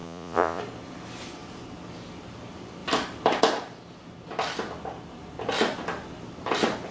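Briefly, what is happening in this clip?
Metal wrench clinking and knocking against the bolts and steel deck of a push mower as the deck bolts are checked and tightened. The knocks and clicks come irregularly, a dozen or so, some in short clusters.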